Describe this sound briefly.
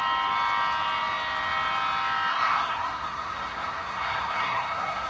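HO scale model diesel locomotive's sound-decoder horn blowing a chord of several tones: one long blast.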